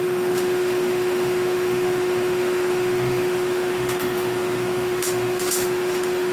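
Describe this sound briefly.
A steady hum in the room, with a few faint clicks and taps of the metal parts of a Schlage deadbolt being fitted together by hand.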